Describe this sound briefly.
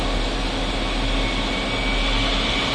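Heavy equipment's engine running steadily with a deep rumble, heard from inside its cab as the machine drives along.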